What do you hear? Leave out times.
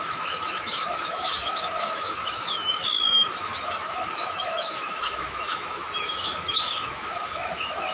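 Golden-bellied gerygone singing: runs of high, shrill whistled notes, each sliding downward, repeated again and again with short pauses.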